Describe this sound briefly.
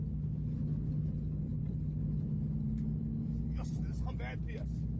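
Steady drone of an aircraft's engines heard from inside the passenger cabin.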